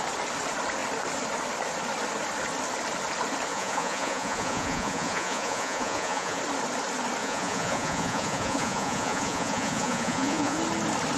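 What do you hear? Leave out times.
Small shallow creek trickling steadily over its bed.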